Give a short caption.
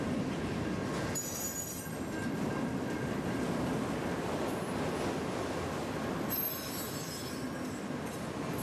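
Freight cars of a mixed freight train rolling steadily past with a continuous rumble and clatter of wheels on rail.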